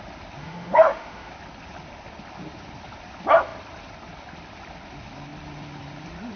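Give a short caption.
A dog barking.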